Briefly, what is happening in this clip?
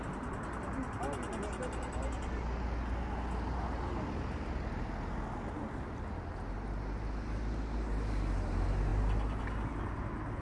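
City street traffic.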